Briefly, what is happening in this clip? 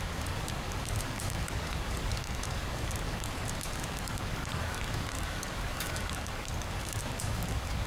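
Wood fire in a small camping wood stove crackling, with scattered sharp pops over a steady low rumble.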